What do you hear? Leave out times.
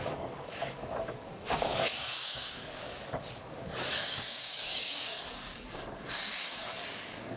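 Narrow-gauge steam locomotive moving off with its cylinder drain cocks open.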